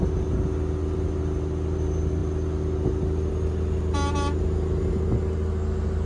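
Old Detroit Diesel truck engine running steadily at highway cruise, heard inside the cab. A short horn blast sounds for about half a second, about four seconds in.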